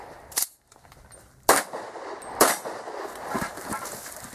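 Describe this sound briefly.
Handgun shots fired in quick strings, many of them close pairs: an IPSC competitor shooting a course of fire.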